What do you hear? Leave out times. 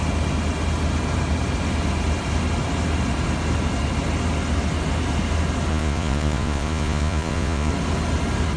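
Steady aircraft engine drone heard from inside the cabin: a deep rumble with a few steady high whining tones.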